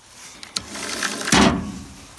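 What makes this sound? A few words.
chainsaw file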